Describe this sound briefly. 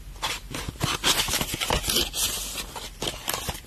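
Packaging being handled.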